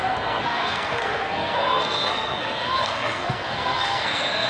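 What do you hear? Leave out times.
A basketball bouncing on a hardwood court over a steady din of voices echoing in a large hall.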